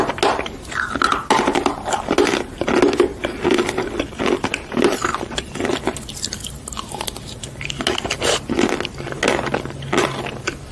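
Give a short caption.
Close-miked eating of sprinkle-topped ice cream bars: crunchy bites and steady chewing, with many small crackles from the coating and sprinkles.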